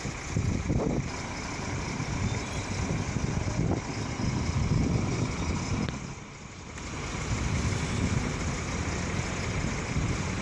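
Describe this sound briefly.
A motor vehicle engine running steadily amid street traffic noise.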